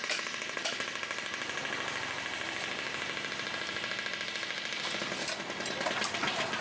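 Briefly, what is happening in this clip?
A knife slicing and scraping through the flesh of a large trevally along its backbone on a wooden block.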